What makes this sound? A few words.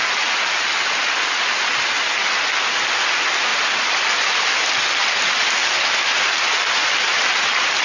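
crowd applause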